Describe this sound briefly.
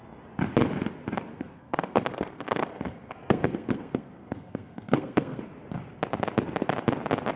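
Fireworks display in a continuous barrage.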